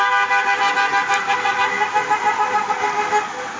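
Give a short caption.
Several sirens on parade vehicles sounding at once, overlapping wails slowly rising and falling in pitch over steady tones.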